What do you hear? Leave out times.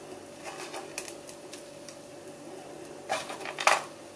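Hands kneading and shaping a ball of no-bake cookie dough studded with candy pieces over a plastic bowl: soft rustling and small clicks.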